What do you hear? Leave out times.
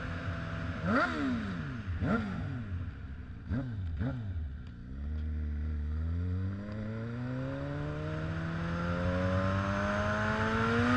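A 2005 Kawasaki ZX6R's inline-four engine while riding, over wind noise. The engine holds a steady cruise.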